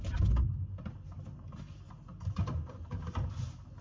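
Camera handling noise: a loud thump about half a second in, then scattered clicks, knocks and rustling as the camera is set up and adjusted.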